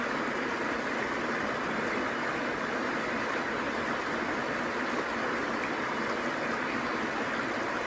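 Steady rush of a rocky stream and small waterfall, an even hiss of running water that doesn't change.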